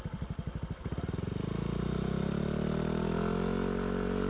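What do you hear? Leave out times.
Yamaha Aerox 155 scooter's single-cylinder engine through a K'RACE standard racing aftermarket exhaust, accelerating on the road.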